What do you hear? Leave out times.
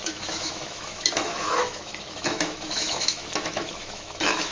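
Spoon knocking and scraping against a cooking pot as oyster mushroom gravy is stirred.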